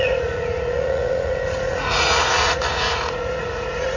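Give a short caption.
Radio-controlled model excavator working in soil: a steady electric motor whine that wavers slightly as it works.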